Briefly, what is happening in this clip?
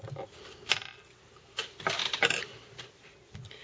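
Rapid light clicks and small metallic clatter of fly-tying tools being handled at the vise and set down.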